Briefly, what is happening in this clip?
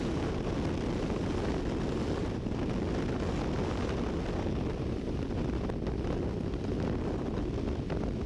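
Loud, steady wind noise of freefall air rushing over a helmet-mounted GoPro's microphone, mostly a deep low rumble with no break.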